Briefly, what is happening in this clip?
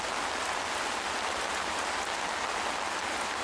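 Steady rain falling, with many small drops ticking.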